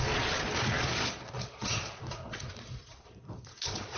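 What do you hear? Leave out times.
Protective plastic film being peeled off a stainless steel honey extractor drum, crackling and rustling in irregular bursts.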